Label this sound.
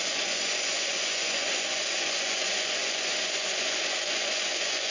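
welder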